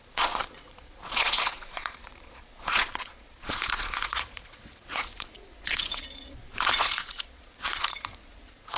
Sound effects > Objects / House appliances
Pepper crunching
The classic foley sound of a bell pepper being crunched
bite, crunch, food, pepper